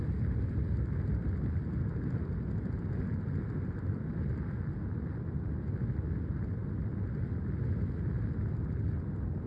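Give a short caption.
Wind rushing over the microphone of a handlebar-mounted phone on a sport motorcycle, with the engine running underneath.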